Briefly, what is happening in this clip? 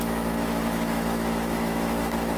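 Steady low electrical hum with a faint hiss, the background noise of a desk recording setup, broken by a couple of faint clicks.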